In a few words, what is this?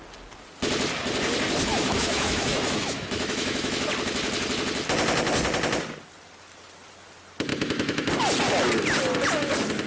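gunfire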